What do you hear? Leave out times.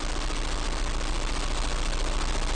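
Old television static: a loud hiss with dense, rapid crackling and a steady hum.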